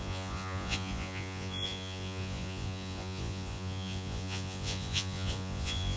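Scottish Fold cat chewing and licking a fresh green leaf: faint, irregular clicks of teeth and tongue on the leaf, the sharpest about half a second in and about four and a half seconds in, over a low steady rumble.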